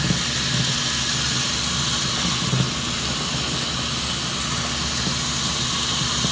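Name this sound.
faucet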